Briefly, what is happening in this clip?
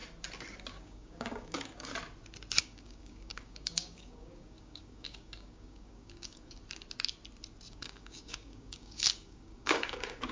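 Cardboard and plastic packaging being handled and opened.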